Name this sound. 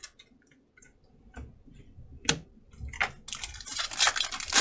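card pack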